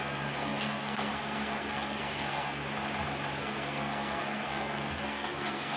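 A steady machine hum with a constant rushing noise that does not change.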